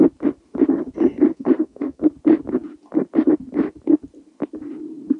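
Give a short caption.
Steel nib of a Parker Jotter fountain pen scratching across paper in quick short strokes, writing Korean characters by hand.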